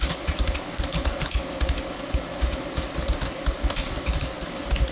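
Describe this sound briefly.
Typing on a computer keyboard: faint, irregular bursts of keystrokes while code is being entered.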